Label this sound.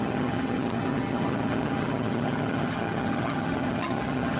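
excavator engine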